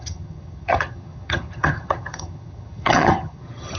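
A few light clicks and taps of a clear acrylic stamp block being pressed onto paper and handled on a wooden tabletop, with one louder knock about three seconds in.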